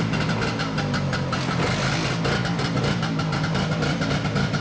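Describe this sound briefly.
Vintage two-stroke snowmobile engine running, its speed rising and falling as the sled is ridden.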